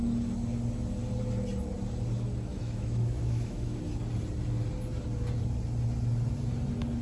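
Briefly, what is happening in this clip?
2011 Orona passenger lift travelling between floors: a steady low hum and rumble inside the car, with a few low tones holding level throughout.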